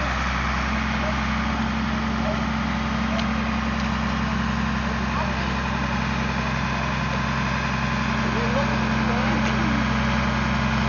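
Truck crane's engine running steadily as a low, even hum while it hoists a heavy load.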